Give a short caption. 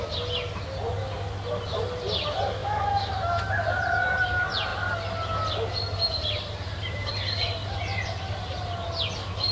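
Roosters crowing.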